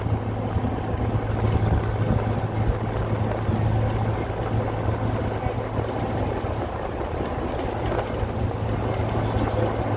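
Steady drone of a moving road vehicle heard from inside the cabin: a constant low engine hum over road and wind noise.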